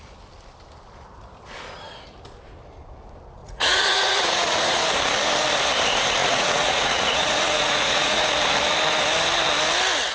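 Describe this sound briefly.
Small 6-inch electric chainsaw cutting through a fallen tree trunk, its motor whine wavering and dipping as the chain bites into the wood.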